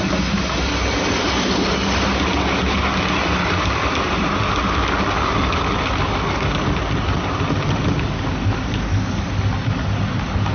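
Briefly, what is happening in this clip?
An OO gauge model train running past on its track, with a steady motor hum and the wheels rumbling with light clicks over the rail joints.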